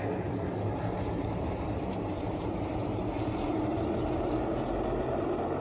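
A field of NASCAR V8 stock cars rolling past in single file at caution pace behind the pace car, making a steady, even engine drone.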